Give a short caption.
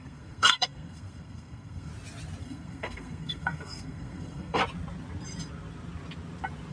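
Cleaver chopping meat.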